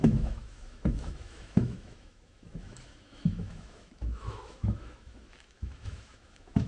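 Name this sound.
footsteps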